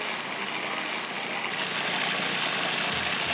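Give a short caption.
Food processor motor running steadily, pureeing a thin roasted tomatillo salsa verde.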